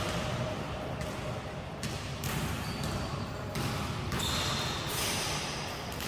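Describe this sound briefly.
A basketball bouncing on a wooden-style indoor court.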